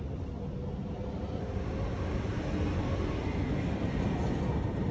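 Steady low rumble of a nearby train, growing gradually louder.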